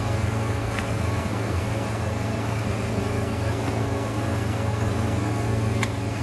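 Suzuki outboard motor running steadily at speed, with a low drone, over the rush of water from the boat's wake.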